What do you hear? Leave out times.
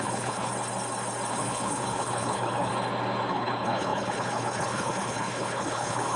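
Metal lathe boring out a turbocharger compressor housing.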